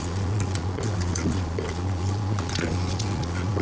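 Thick gingerbread batter being poured from a glass mixing bowl into a metal cake ring: faint, scattered light clicks and taps of the utensil and bowl over a low steady hum.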